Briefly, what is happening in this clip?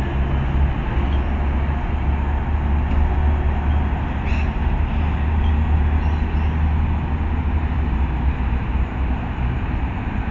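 Road traffic rumbling steadily, with the low diesel drone of a B-double container truck driving past.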